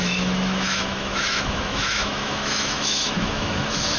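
A woman in labour breathing through a contraction: a run of short, forceful puffed breaths over a steady low hum. A car's engine and road noise run underneath.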